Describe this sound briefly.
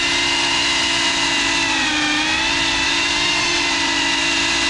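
GEPRC FPV quadcopter's brushless motors and propellers whining, the pitch wavering with the throttle.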